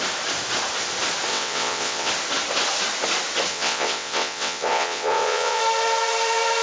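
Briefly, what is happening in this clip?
Ex-South Australian Railways broad-gauge steam locomotive running at speed, a steady hissing rush with rapid beats. Its chime whistle sounds several notes at once.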